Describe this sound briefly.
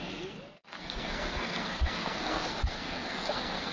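Fast-flowing stream rushing over stones, a steady hiss of water.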